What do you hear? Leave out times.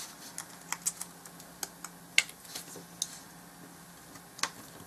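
Craft knife cutting through layered poster board on a cutting mat: irregular sharp clicks and scratches as the blade scores and snaps through the board, over a faint steady low hum.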